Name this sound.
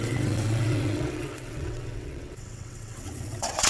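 car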